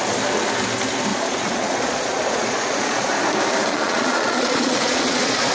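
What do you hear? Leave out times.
Several N-gauge model trains running on the layout.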